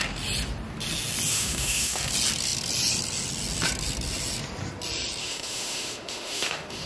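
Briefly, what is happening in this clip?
BMX bike riding on concrete: tyres rolling.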